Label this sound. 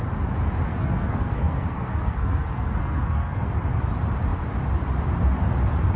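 bird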